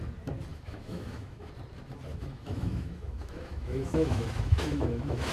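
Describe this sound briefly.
Low, indistinct voices of women talking in a room, with soft rustling as yarn is worked by hand at a kilim loom.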